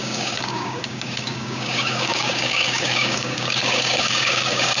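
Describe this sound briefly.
Associated RC18MT 1/18-scale electric monster truck driving through rocks and mud, its motor giving a faint whine in short bursts amid clicks and scrapes of stones under the tyres.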